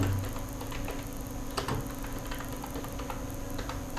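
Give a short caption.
Computer keyboard keys clicking in irregular runs of keystrokes as text is typed.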